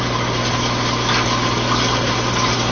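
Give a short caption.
Aquarium water circulation running: a steady rush of moving water over a low, constant pump hum.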